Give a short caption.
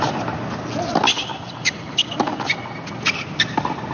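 Tennis baseline rally on a hard court.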